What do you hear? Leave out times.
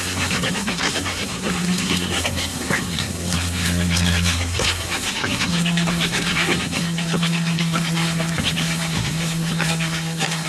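Footsteps crunching on a dirt trail, with a walker's heavy breathing from the climb, over a faint steady low hum.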